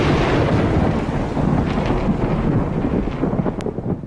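A loud, steady rumbling noise that starts suddenly, with a single sharp click near the end.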